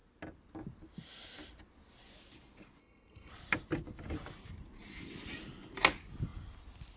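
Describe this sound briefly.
Scattered light knocks, clicks and scuffs of wooden French doors being handled, and a thin steel blade drawn along the narrow gap between the two closed doors to check the clearance.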